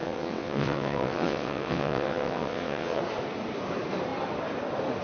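Steady murmur of a large crowd in an arena hall, with faint distant voices in it.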